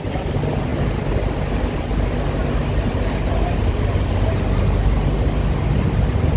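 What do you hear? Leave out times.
Engine of a tourist road train running steadily as it rolls slowly along a cobbled street, a low hum with rumble and road noise.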